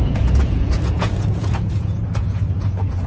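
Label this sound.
horse hooves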